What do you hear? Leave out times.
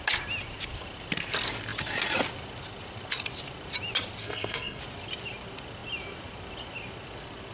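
Firewood being split down with a bushcraft knife.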